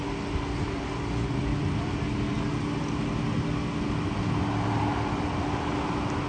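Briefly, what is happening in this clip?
Road traffic.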